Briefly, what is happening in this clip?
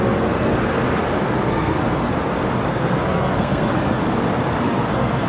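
Steady rumble of idling vehicle engines and city traffic: an even wash of noise with no sirens or sharp knocks.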